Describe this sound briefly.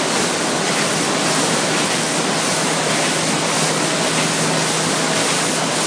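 A Planeta sheetfed offset press line, modified to print metal sheets, running: steady, loud machine noise with a faint constant hum under it.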